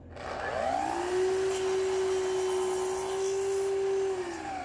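Festool Kapex sliding miter saw starting with a rising whine, running at a steady pitch as its blade cuts through a wooden board, then winding down quickly near the end as the motor is braked to a stop.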